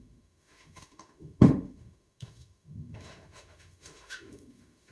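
Kitchen handling sounds as oil is spread by hand over a metal baking tray: soft knocks and rustles, with one loud thump about one and a half seconds in.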